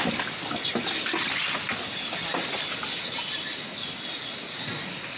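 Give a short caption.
Water splashing and dripping as a wire-mesh fish trap is hauled up out of a muddy canal through water hyacinth, with scattered knocks and rustles from the trap and plants.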